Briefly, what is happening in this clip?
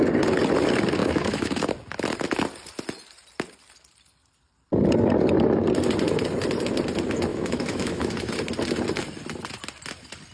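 Full glass beer bottles smashing one after another in a fast run of crashes and clinks, thinning to scattered tinkles of glass.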